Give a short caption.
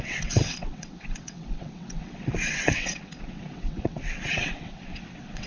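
Spinning reel being handled and wound: scattered small mechanical clicks and rattles, with a few short hissy spells of winding.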